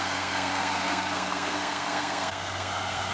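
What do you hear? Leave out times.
Case tractor's diesel engine running steadily while it pulls an ROC RT1000 hay merger whose pickup is gathering cut wheat hay.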